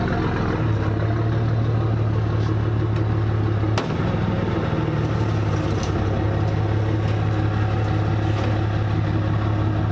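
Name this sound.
engine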